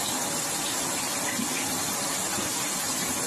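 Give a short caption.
Kitchen faucet running steadily into a stainless-steel sink while hands are washed under the stream.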